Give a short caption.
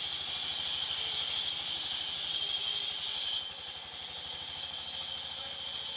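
Sawmill band saw running with a steady high whine, cutting rain tree wood in two passes.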